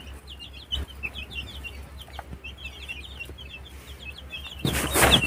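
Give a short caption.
Desi chicks peeping continually in high, short chirps while a desi hen clucks.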